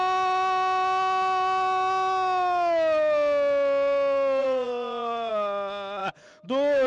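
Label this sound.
commentator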